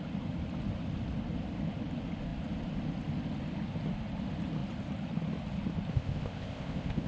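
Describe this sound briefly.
Steady rushing noise of a flowing mountain stream, even throughout and heaviest in the low range.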